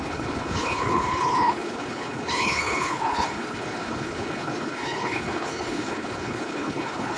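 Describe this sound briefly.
Kittens meowing: about five high-pitched meows.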